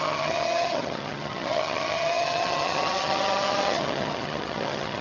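Motorcycle engine accelerating under a steady rush of wind noise. Its whining note climbs for about a second and drops, then climbs again for about two seconds before falling away sharply.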